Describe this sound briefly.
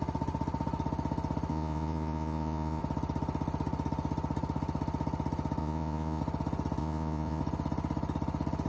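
Small gasoline engine of a utility vehicle catching and running steadily at idle, on one of its first runs after two years unused.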